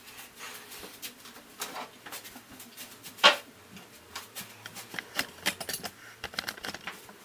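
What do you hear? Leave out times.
Scattered clicks, taps and light rattles of plastic and metal parts being handled on an opened Brother PR620 embroidery machine as it is taken apart to reach its control board.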